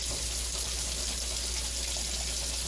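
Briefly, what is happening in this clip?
Kitchen faucet running steadily into a metal sink while lathered shoelaces are rinsed by hand under the stream.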